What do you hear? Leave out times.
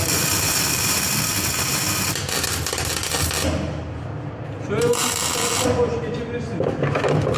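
Stick arc welding.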